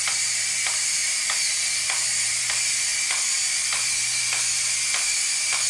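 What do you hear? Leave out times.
Small quadruped walking robot trotting on a hard tile floor: its servo motors keep up a steady hissing whir.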